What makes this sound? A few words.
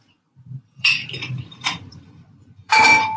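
glass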